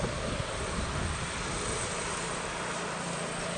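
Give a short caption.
Boeing 737 airliner's jet engines running at low power as it rolls along the runway, a steady distant rumble.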